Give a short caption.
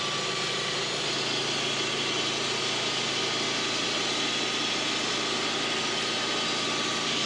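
Wood-Mizer LT15 Wide portable band sawmill's engine running steadily.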